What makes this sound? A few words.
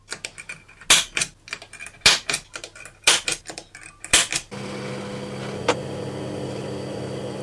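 bandsaw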